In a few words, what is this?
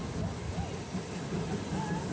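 steam locomotive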